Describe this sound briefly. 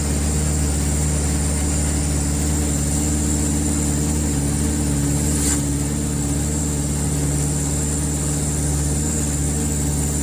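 Toyota Dyna truck's diesel engine running steadily while driving, heard from inside the cab.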